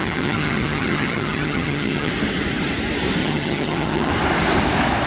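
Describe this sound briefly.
Surf washing up a sandy beach, rising and falling as the waves come in, with wind rumbling on the microphone.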